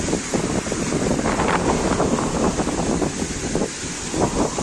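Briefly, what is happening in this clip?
Outdoor road sound: steady traffic noise with wind buffeting the microphone.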